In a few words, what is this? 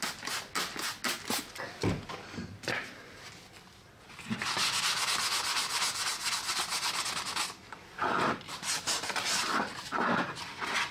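sandpaper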